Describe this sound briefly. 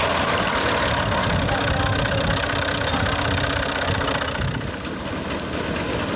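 Diesel engine of an old Al-Ghazi tractor running steadily under load as it drives a front-mounted reaper through standing wheat.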